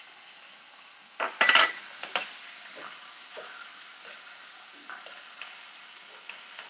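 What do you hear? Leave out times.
Steady frying sizzle from a small pan of chopped greens and butter as a spoon stirs it, with light ticks of the spoon.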